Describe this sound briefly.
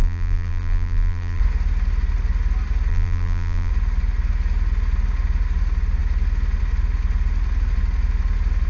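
ATV engine idling steadily close to the microphone, a low, even rumble that does not change.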